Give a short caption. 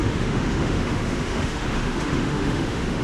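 Rainy city street ambience: a steady hiss of rain and of car tyres on the wet road as vehicles pass, over a strong low rumble.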